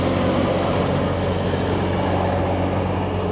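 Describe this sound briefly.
Heavy machinery engine running with a steady low hum.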